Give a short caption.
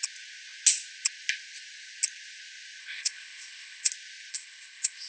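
Irregular sharp clicks and snaps from a hand-held cable-stripping tool and a plastic push-in junction box as flex cable is stripped and its cores are pushed home, over a faint steady hiss.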